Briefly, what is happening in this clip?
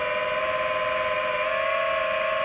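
DJI FPV drone's motors and propellers whining steadily in flight.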